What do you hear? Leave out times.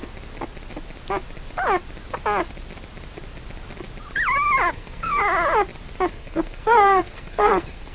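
Twelve-day-old Cavapoo puppies squeaking and whimpering in many short, high, wavering cries.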